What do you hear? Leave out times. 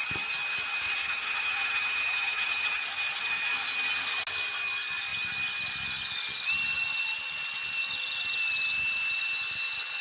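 Scans SC5200 20-volt brushless SDS rotary hammer drilling into a concrete slab with a 3/8-inch masonry bit, hammering steadily under a high motor whine.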